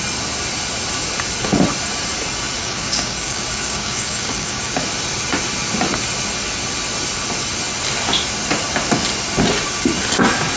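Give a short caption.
A steady high hiss with scattered light clicks and taps from metal feeding tongs holding a rat against a plastic rack tub and its bedding.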